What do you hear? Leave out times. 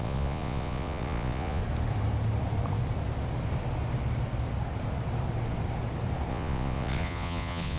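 Low wind rumble on the microphone with a faint, steady, high insect drone.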